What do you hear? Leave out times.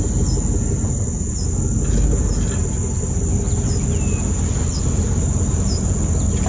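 Insects chirring outdoors in a steady high-pitched drone.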